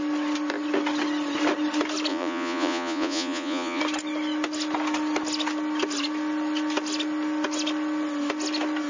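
Electric motor of a workshop power tool running at a steady high whine, with scattered clicks and knocks of wood and hardware being handled.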